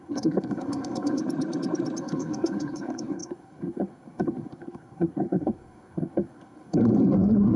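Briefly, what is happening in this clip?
Bench drill press motor running steadily while drilling through a 6 mm thick solid copper bar.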